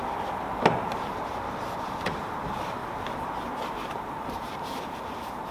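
Microfiber towel rubbing and wiping a soapy plastic car door panel, over steady background noise, with a sharp knock about half a second in.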